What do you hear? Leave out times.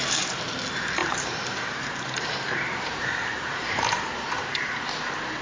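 Light clinks and taps as whole black peppercorns, green chillies and ginger are dropped by hand into a stainless-steel mixer-grinder jar.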